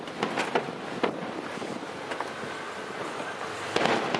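Aerial fireworks going off: several sharp bangs in the first second or so, then a louder, longer burst near the end, over wind noise on the microphone.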